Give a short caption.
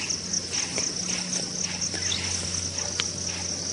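Steady high-pitched insect chirring, a constant rapidly pulsing drone, with a low steady hum underneath that fades in and out and faint scattered rustles.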